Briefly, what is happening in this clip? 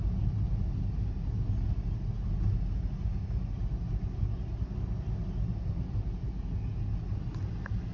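Steady low rumble of road and engine noise inside a moving car's cabin.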